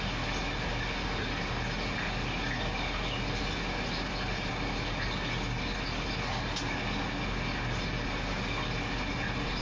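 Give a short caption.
Steady low hum and hiss of room noise.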